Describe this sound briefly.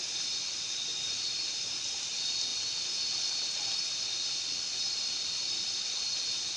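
Steady riverside night ambience: flowing river water under a constant high-pitched chorus of several steady tones.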